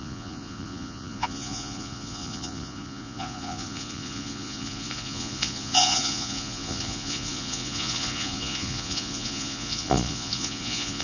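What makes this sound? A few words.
frying food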